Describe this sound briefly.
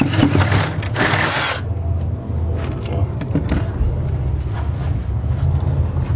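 Ryobi cordless drill boring through a wooden cabinet board with a spade bit.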